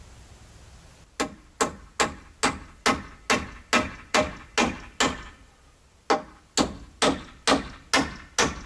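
Hammer driving nails into wooden framing boards, quick even blows at a little over two a second: a run of about ten, a pause of about a second, then another run.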